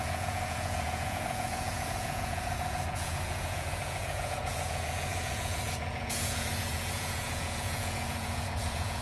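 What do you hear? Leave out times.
Compressed-air spray gun hissing steadily as it sprays finish, over the constant low hum of a small tank air compressor running. The hiss drops out briefly several times.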